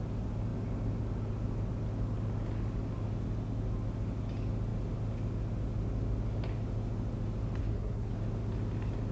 Berlin: Vermessungspunkt Friedel- / Pflügerstraße - Klangvermessung Kreuzkölln ::: 20.08.2010 ::: 01:31